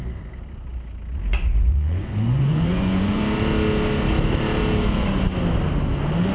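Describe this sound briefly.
Nissan Patrol's diesel engine pulling hard under load off-road. Its pitch rises and falls several times.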